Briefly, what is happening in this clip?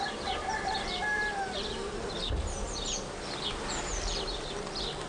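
Honeybees buzzing around an open hive whose frames are being lifted out: a steady hum, with a few light knocks.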